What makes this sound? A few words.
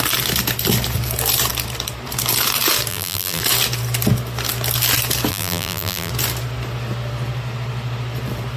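plastic wrap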